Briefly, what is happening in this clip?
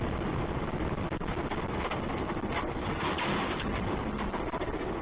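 Dashcam recording of a moving vehicle.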